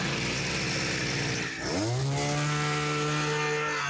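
Makita MEM230 brush cutter's 23 cc engine pull-started, catching at once and running. About two seconds in it is revved up and held at high speed, then the throttle drops back near the end.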